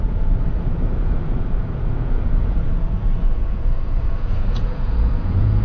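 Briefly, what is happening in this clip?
Steady engine and road noise inside the cabin of a four-wheel-drive Jeep as it drives, a constant low rumble with a faint hum over it.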